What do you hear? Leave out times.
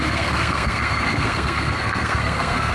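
Steady running and road noise of a vehicle driving along a road behind a dump truck.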